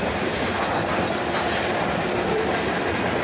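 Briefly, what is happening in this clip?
Freight train of covered hopper cars and tank cars rolling past: steady wheel-on-rail noise with irregular clicking and clacking of the wheels over the rail joints.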